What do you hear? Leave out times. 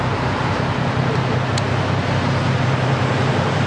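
Steady low drone of a passing tugboat's diesel engines over a wash of water noise.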